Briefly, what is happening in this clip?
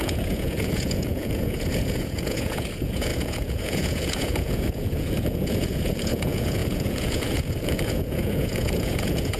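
Wind rushing over the camera's microphone together with the rumble of mountain-bike tyres rolling fast on a dirt and gravel trail, with scattered sharp clicks and knocks from the bike rattling over rough ground.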